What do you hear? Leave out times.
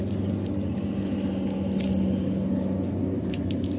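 Soft scuffling and patters from two puppies tussling on a jute sack, with scattered faint clicks, over a steady low hum.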